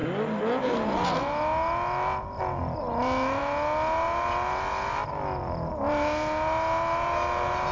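Car engine revving, its pitch swinging quickly up and down at first, then accelerating through the gears: the note climbs steadily, breaks and drops at an upshift about two and a half seconds in and again about five seconds in, then climbs again.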